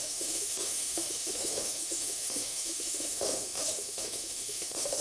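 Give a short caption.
Chopped onions and curry leaves sizzling in hot oil in a kadai, a steady frying hiss.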